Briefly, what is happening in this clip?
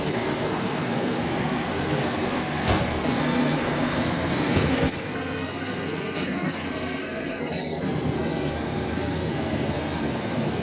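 Steady hum of factory machinery running, with a couple of brief knocks.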